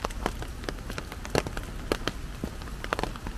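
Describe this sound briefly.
Steady rain falling, with large drops tapping irregularly and sharply on nearby surfaces over a constant hiss and a low rumble underneath.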